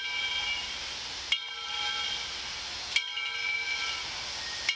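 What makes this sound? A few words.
steam locomotive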